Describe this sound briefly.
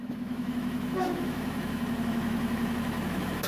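Tractor-driven JC Bull 400 firewood processor working through a load of small logs.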